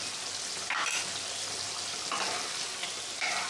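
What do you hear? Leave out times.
A potato and pointed gourd curry being stirred in a nonstick kadai: about four scraping strokes of the stirring utensil.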